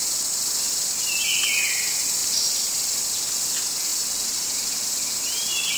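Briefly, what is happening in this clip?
Steady high-pitched chorus of insects.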